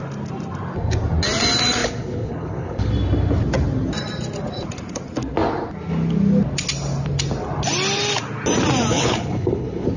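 A small handheld power tool, such as a drill or driver, runs in short bursts: once about one and a half seconds in and twice more near the end. Between the bursts there are small clicks and knocks of wooden parts and metal fittings being handled, with one sharp click about halfway.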